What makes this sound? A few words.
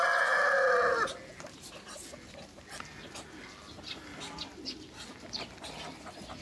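rooster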